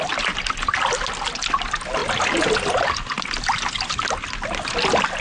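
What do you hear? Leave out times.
A double-bladed paddle dipping into the water stroke after stroke, with water splashing and trickling off the blades in an uneven, repeating rhythm.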